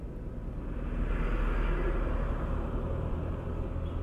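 Honda Dio scooter on the move: steady low rumble of its engine and wind on the microphone, with a hiss of road noise that swells about a second in and fades again near the end.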